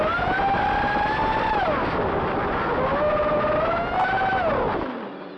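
EMAX 2205 brushless motors and propellers of a 3-cell FPV racing quadcopter, recorded by its onboard camera, whining loudly and sliding up and down in pitch with the throttle. About four and a half seconds in, the throttle is cut: the whine falls in pitch and drops away.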